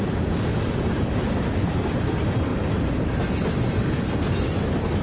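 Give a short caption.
Freight cars (covered hoppers and boxcars) rolling past close by: a loud, steady rumble with wheel clatter and a few sharp clanks.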